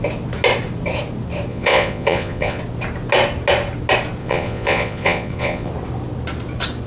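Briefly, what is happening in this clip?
Kitchen knife chopping through a wet, minced mass on a cutting board.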